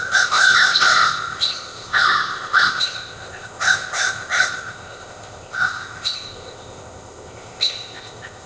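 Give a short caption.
Wild birds calling.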